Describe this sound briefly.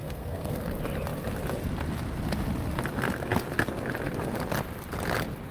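Outdoor city street noise of passing traffic, with a wheeled suitcase rattling over the pavement.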